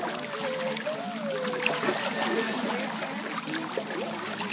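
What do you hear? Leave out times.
Swimming-pool water lapping and trickling: a steady watery noise with many small splashes and drips.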